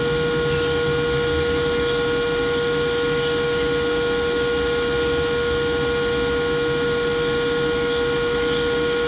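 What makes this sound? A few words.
hum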